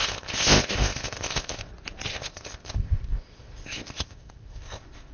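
Foil wrapper of a Pokémon card booster pack crinkling and tearing as it is pulled open by hand. After about two seconds it thins to a few light clicks and rustles as the cards are handled.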